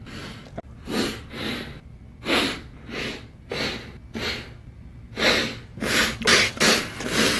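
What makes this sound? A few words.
sniffling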